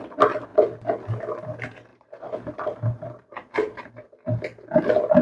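Wire whisk beating thick cake batter in a plastic bowl: quick, irregular scraping and clicking strokes, pausing briefly twice.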